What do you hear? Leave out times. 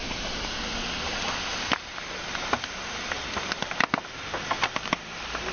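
Steady hiss with many sharp clicks and knocks scattered throughout, the sounds of food-stall kitchen work.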